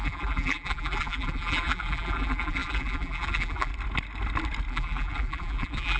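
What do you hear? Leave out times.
Mountain bike riding fast over dirt singletrack, heard from a handlebar-mounted camera: a steady rumble of wind and tyre noise, with many small clicks and rattles from the bike over bumps.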